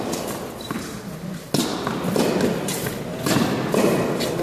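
Tennis ball being struck by rackets and bouncing on an indoor hard court during a doubles rally: several sharp pops, the loudest nearly two seconds in, with a short echo from the large hall.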